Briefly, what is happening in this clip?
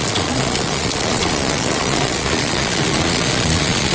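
Heavy rain pouring down steadily, in clips cut together.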